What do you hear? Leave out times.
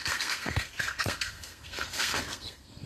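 A cat pawing and nosing at a woven wicker floor cushion on a wooden floor: scratchy rustling of the weave.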